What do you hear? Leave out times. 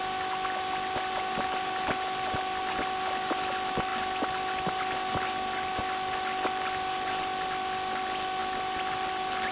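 Steady electrical hum and hiss from a nest-box camera's audio line, with scattered faint clicks and scratches from the brooding bird shifting in the nest.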